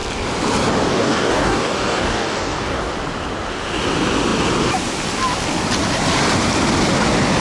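Black Sea surf breaking and washing up a pebble-and-sand beach, a steady rushing that swells louder about two-thirds of the way in as a bigger wave breaks.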